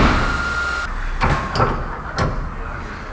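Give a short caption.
Two short bursts of electric arc welding, a steady crackling hiss, as the handbrake bracket is tack-welded to the transmission tunnel.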